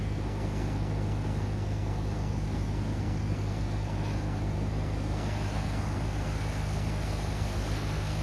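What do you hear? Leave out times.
Engine of a sand-suction pump running at a constant speed, a steady low drone, with the rush of water from hoses washing sand into slurry.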